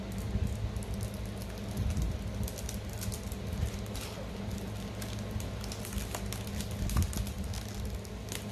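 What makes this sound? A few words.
clicks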